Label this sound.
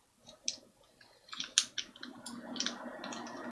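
screwdriver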